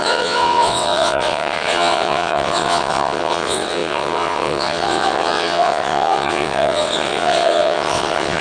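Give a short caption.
Basketball being dribbled on a hardwood court during play, with spectators' indistinct chatter around it in a large arena.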